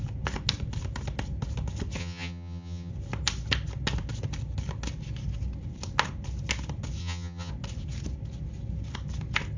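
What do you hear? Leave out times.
A deck of tarot cards being shuffled by hand: many quick snaps and flicks of the cards.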